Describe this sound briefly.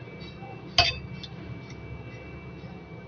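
Steel potato masher clinking against a ceramic plate while mashing soft roasted tomatoes and garlic.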